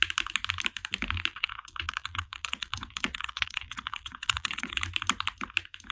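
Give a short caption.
Kemove Snowfox DK61 mechanical keyboard being typed on quickly and continuously, a dense patter of keystrokes as a sound test.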